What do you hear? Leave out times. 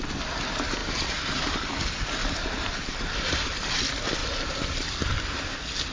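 Mountain bike rolling along a gravel forest track: a steady rush of tyre noise on gravel and wind on the microphone.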